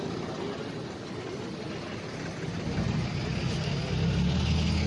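A tractor engine running, a low steady drone that grows louder about three seconds in.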